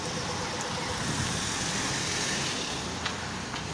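Steady road traffic noise at a street intersection, with an SUV driving past close by near the end. A few light clicks sound shortly before it reaches the camera.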